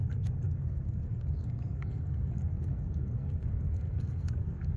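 Cats licking and lapping cat puree from a squeeze tube: a scatter of small wet clicks and smacks. Under them runs a steady low rumble.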